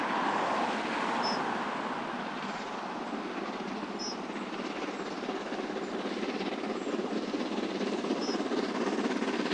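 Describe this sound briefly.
Steam locomotive hauling a train, heard approaching from a distance: a steady rush of exhaust and train noise that grows louder as it nears.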